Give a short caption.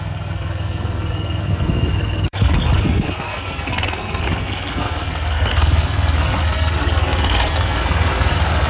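Diesel engine of a John Deere tractor running steadily as it is driven.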